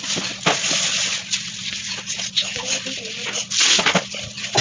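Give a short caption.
Scattered knocks, clicks and short scrubbing noises of a toilet bowl being cleaned by hand.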